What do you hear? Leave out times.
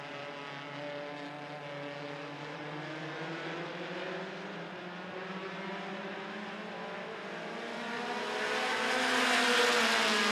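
A field of American Short Tracker race cars running as a pack on the restart.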